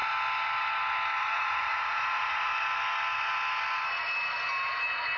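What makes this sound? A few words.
model locomotive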